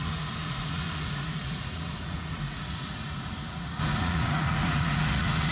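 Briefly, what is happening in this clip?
Twin-turboprop airplane's engines running as it taxis on a dirt airstrip.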